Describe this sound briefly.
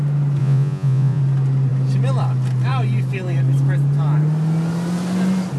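Toyota MR2 AW11's 1.6-litre four-cylinder engine heard from inside the cabin while being driven. Its note climbs and falls again several times.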